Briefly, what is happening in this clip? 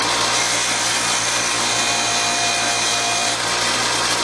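Bench-top combination belt and disc sander running steadily with a low motor hum, sanding a wooden banjo bridge blank flush against its sanding disc.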